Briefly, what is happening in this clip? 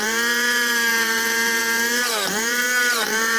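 Stihl 070 two-stroke chainsaw running at full throttle as it rips a log lengthwise along the grain.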